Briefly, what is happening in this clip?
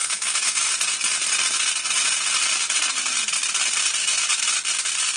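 Homemade potassium chlorate rocket fuel burning in a slightly constricted container with a 3/16-inch hole, a loud steady hiss of the escaping jet.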